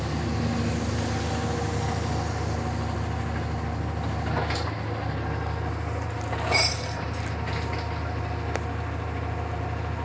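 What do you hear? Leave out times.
Diesel engine of a Cat wheeled material handler running steadily while it swings its scrap magnet over a gondola car. Four loud metal clanks break through, the last one ringing, as scrap strikes metal.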